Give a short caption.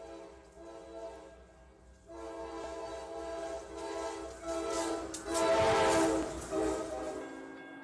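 Diesel freight locomotive's air horn sounding a chord of several notes.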